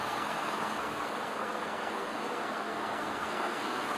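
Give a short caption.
Steady outdoor background noise, an even rushing wash like water and distant traffic, with a faint low hum under it.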